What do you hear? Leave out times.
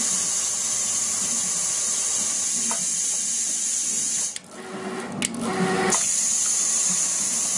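Richpeace automatic pattern sewing machine running and stitching along a shoe-upper template, a steady high-pitched machine sound.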